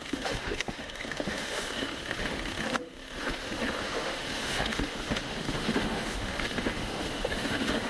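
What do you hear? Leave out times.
Mountain bike being ridden over rough trail: a continuous rumble and rattle of tyres and bike over dirt and roots.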